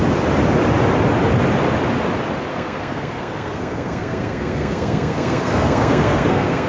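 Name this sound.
water splashing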